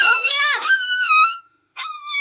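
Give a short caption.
Young puppy whining and crying while it is being bathed: about six high cries, each dropping in pitch.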